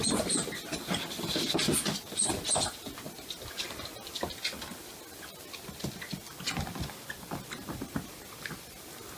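A whippet puppy's claws clicking and pattering on a wooden floor as it plays with a plush toy. The taps are busiest and loudest in the first three seconds, then turn to scattered quieter taps.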